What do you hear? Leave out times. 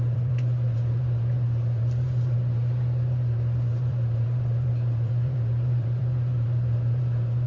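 Steady low hum with no change in level.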